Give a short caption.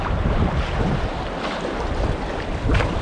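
Fast river water rushing and splashing around a kayak as it runs through a riffle, with a few sharper splashes from the paddle. Wind buffets the microphone with a low rumble.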